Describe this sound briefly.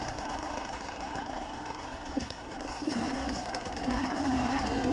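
Trail-bike engine lugging at low revs.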